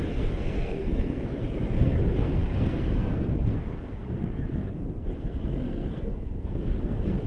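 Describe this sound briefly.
Wind buffeting the camera microphone in flight under a tandem paraglider.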